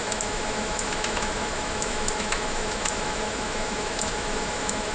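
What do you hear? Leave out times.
Scattered light clicks of a computer mouse and keyboard at irregular intervals, over a steady background hum.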